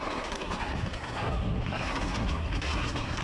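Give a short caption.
Mountain bike descending a rocky gravel trail at speed: heavy wind rumble on the action camera's microphone over the constant crunch and rattle of tyres and frame on loose stones, with frequent sharp knocks from rock hits.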